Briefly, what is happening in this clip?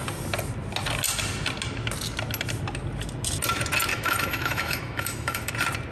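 Metal tools and motorcycle parts clicking and clinking as they are handled, a few separate sharp clicks early.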